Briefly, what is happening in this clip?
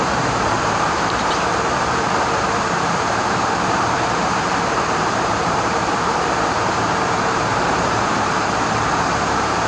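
Steady background hiss and rumble with a faint steady hum.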